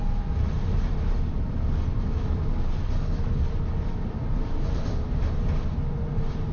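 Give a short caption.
Inside a moving TTC city bus: steady low rumble of the engine and road with frequent rattles and knocks from the cabin.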